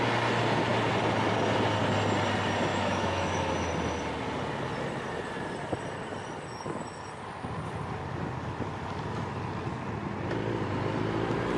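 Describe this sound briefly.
Vehicle engine revving up and down.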